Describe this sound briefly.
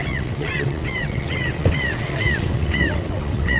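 A bird calling in a quick run of short, arching chirps over a steady low rumble.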